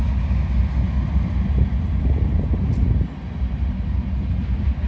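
Freight train rolling past, a steady low rumble that eases off a little about three seconds in.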